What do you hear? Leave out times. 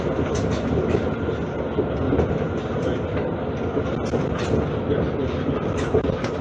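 Interior of a moving MP 73 rubber-tyred Paris metro train.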